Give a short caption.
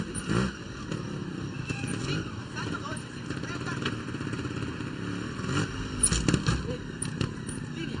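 Vertigo trials motorcycle engine blipped in short bursts while the bike clatters and knocks on the obstacles.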